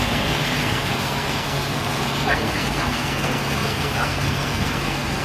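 Petrol pump dispensing fuel through the nozzle into a car's tank: a steady low hum over an even rushing noise.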